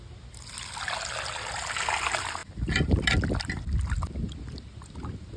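Water poured from a small clay pot into a larger clay pot of mangoes, a steady splash for about two seconds. Then hands slosh and rub the mangoes in the water, with uneven splashes.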